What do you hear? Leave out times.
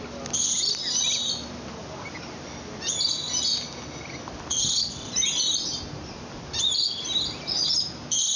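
Lorikeets giving short, shrill screeching calls one after another.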